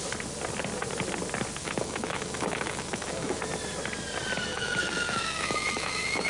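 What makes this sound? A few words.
fire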